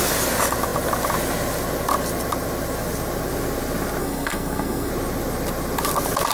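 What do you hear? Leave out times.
Steady road and engine noise inside a moving car's cabin.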